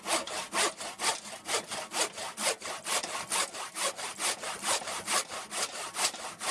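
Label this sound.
hand saw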